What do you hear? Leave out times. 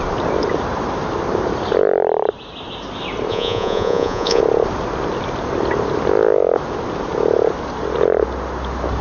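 Common frogs (Rana temporaria) croaking.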